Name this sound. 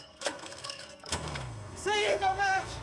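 clicks and voice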